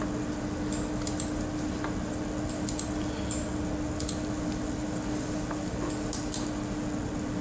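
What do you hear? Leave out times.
Computer keyboard keystrokes and mouse clicks, sparse and irregular, over a steady low hum.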